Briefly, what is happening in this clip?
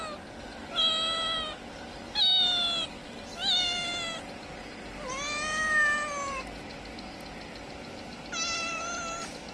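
Cat meowing over and over, begging for food.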